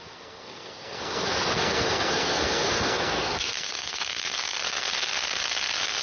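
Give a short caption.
Ground firework fountains burning: a loud, steady hiss of spraying sparks, thick with fast crackling.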